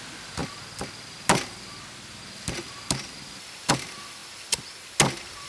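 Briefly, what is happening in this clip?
Meat cleaver chopping through pork ribs on a thick wooden chopping board.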